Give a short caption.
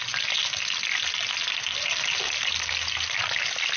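Flour-coated chicken pieces deep-frying in hot oil in a pan.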